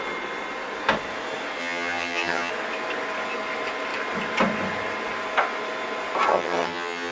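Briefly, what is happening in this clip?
Scattered clicks and knocks of a plastic filament spool being handled and slid onto a 3D printer's metal spool holder, over a steady machine hum with faint steady tones.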